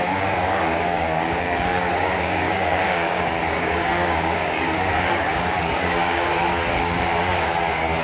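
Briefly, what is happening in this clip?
Two motorcycle engines running hard as they circle the inside of a wooden wall-of-death drum, their pitch wavering up and down without a break.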